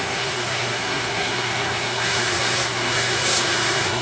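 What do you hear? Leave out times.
Sanitaire SC5815A commercial wide-track upright vacuum cleaner running steadily on carpet: a constant motor whine over a low hum.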